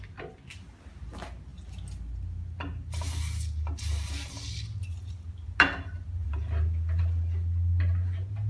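Aerosol cutting oil sprayed in two short hisses onto the tap and hole, then one sharp knock and light clicks of handling as the hand tapper is worked. A low hum runs underneath.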